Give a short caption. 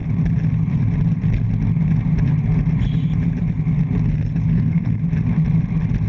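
Steady low rushing and buffeting of wind over a handlebar-mounted GoPro's microphone on a road bike riding at race speed in a pack.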